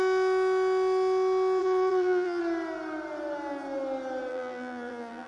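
Air raid siren holding one steady, loud tone, then about two seconds in winding down, its pitch falling slowly as it fades.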